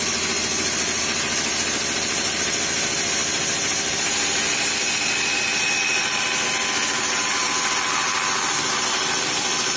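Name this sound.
bandsaw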